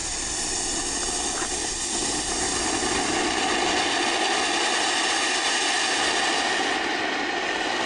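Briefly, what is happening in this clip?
Three Weco Hansdampf firework fountains burning together, spraying sparks with a loud rushing hiss.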